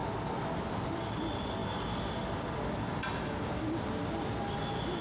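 Steady high-pitched whine over a rumbling roar of airport apron machinery around a parked airliner, with one sharp click a little past the middle.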